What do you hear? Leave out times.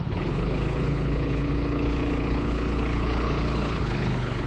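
Go-kart engine running hard on track amid heavy wind and road noise.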